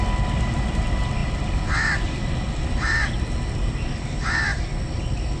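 A crow cawing three times, a little over a second apart, starting about one and a half seconds in, over a low steady rumble.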